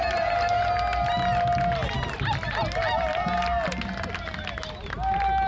Washington Park, S Dr Martin Luther King Jr Dr, Chicago, IL, USA - Drum Circle